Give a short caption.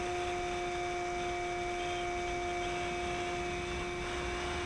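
Electric motor and propeller of a Multiplex FunCub RC model plane whining steadily as heard aboard the plane, with repeated rushes of wind noise.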